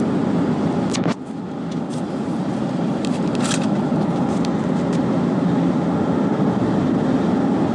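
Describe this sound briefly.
Steady road and engine noise inside a moving car's cabin.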